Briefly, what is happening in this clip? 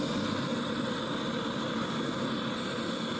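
Gas torch flame burning as a loud, steady rushing noise while it heats the copper refrigerant lines at a refrigerator compressor to unsolder them.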